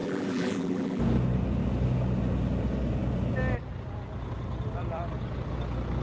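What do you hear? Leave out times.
Heavy diesel vehicle engines running steadily, with people's voices in the mix. The sound changes abruptly several times.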